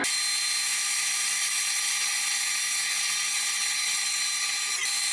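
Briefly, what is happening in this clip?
Metal lathe running with its chuck spinning a stainless-steel-sleeved aluminium wheel spacer while the cutting tool finishes its surface.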